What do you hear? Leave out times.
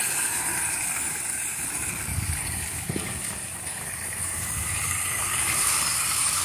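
Steady splash of water pouring from an outdoor standpipe spigot into a plastic kiddie pool.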